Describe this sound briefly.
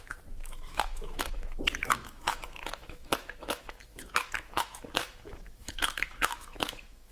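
Biting and chewing a slab of frozen passion fruit ice: many sharp crunches and cracks in quick succession.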